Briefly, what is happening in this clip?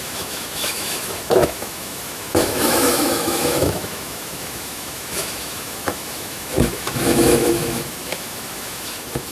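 Embroidery needle pricking through taut linen with sharp little ticks, and thread drawn through the cloth in about four longer rubbing pulls.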